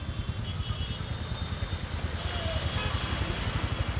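Floodwater rushing across a road surface, with a vehicle's engine rumbling low underneath as it drives through the water.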